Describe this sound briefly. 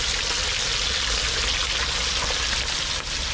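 Patwah fish frying in very hot oil in a cast-iron pot, a steady dense sizzle with small crackles and pops.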